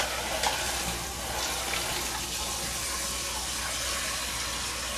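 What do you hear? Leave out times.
Kitchen tap running steadily over a pot of cooked buckwheat noodles as they are rinsed in cold water.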